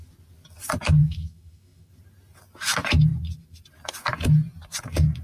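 Tarot cards being handled and laid down: about five short, soft slaps and rustles spread a second or so apart.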